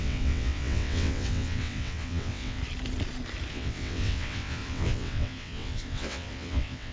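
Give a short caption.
Santa Cruz Tallboy mountain bike ridden fast down a dirt trail: a constant rumble of tyres and wind on the microphone, with rattles and knocks as it goes over bumps.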